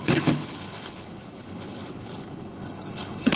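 Two sharp clinks about three seconds apart, each with a brief ring, the second louder: hard kitchenware knocked or set down on a hard surface.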